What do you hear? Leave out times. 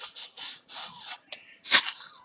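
Blue painter's tape being pulled off the roll, torn and rubbed down onto a paper stencil: a series of short rasping bursts with a few sharp snaps.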